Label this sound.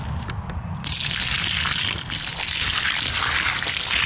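pouring water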